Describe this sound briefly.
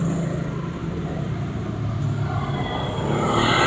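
Steady low outdoor rumble of background noise.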